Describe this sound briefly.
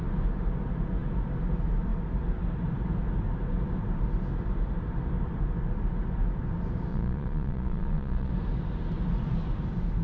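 Steady road and tyre noise inside the cabin of a Tesla Model 3 as it cruises, a low even rumble with a faint steady whine above it; being electric, the car has no engine note.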